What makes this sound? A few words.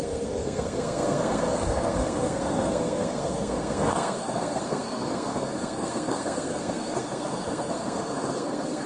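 gas torch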